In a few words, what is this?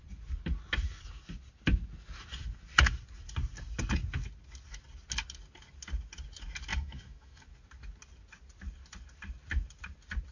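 plastic bracket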